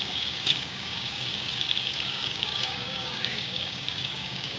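Raw chicken pieces sizzling as they go into hot oil and masala in an aluminium pot, a steady frying hiss with a few sharp clicks, the loudest about three-quarters of a second in.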